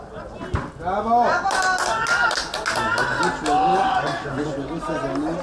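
Men's voices shouting and calling out at a football match, with a quick run of hand claps about one and a half seconds in.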